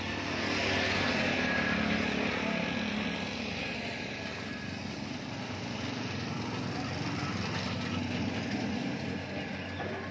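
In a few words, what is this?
engine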